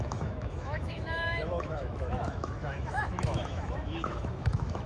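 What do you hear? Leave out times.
Volleyball rally on sand.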